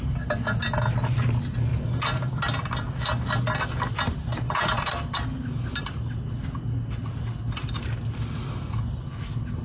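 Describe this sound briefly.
Light metallic clicks and clinks as an aftermarket exhaust head pipe is fitted to a pit bike's cylinder head and the flange nuts are threaded onto the exhaust studs by hand.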